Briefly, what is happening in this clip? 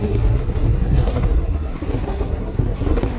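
Wind buffeting the action camera's microphone as a mountain bike descends a rough enduro trail at speed, with the bike knocking and rattling over the ground.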